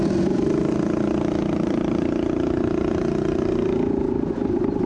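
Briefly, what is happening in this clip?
Minibike engine running steadily under way at a constant throttle.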